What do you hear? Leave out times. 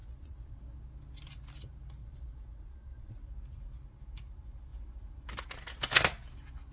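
A deck of message cards being shuffled by hand: a long irregular run of light card snaps and taps.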